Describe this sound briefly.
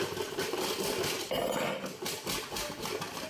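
Homemade cardboard-box washing machine running hard: a small motor's hum under a fast, continuous rattle as the taped box shakes and jitters on the wooden floor.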